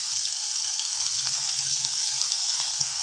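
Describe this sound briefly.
Potato fries deep-frying in hot oil in a karahi: a steady sizzling hiss with fine crackles.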